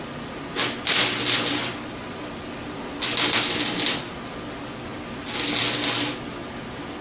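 Gasless flux-core MIG welder laying three short tack welds on sheet metal, each a crackling burst of under a second, the first the loudest.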